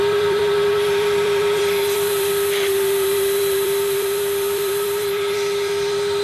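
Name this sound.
vacuum cleaner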